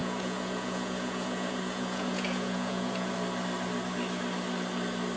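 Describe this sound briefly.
Industrial sewing machine's motor humming steadily.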